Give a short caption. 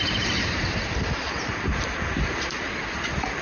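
Rural outdoor ambience.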